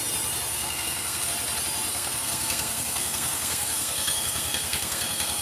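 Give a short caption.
Engine-driven sawmill saw running steadily and cutting lengthwise through logs with a high hissing rasp.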